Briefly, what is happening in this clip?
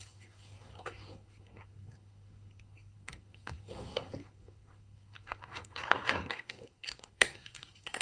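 Maine Coon cat eating up close.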